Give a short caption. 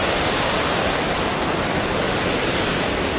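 RS-25 liquid-hydrogen rocket engine firing on a test stand: a steady, unbroken rushing noise, heard at a distance.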